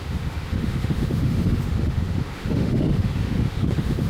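Wind buffeting the microphone: an uneven low rumble that swells and dips, with no clear tone.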